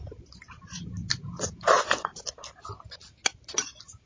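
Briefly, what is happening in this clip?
Metal spoon clinking and scraping against a ceramic bowl of chicken rice porridge, in many short irregular clinks, with a child chewing between spoonfuls.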